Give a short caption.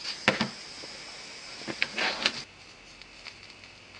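Small tools and parts being handled on a workbench: a soldering iron, solder wire and a mini toggle switch being picked up and positioned.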